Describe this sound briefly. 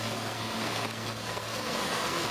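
Aircraft cabin noise in flight: the engines give a steady low hum under a constant rush of air.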